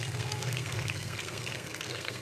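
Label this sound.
frying chicken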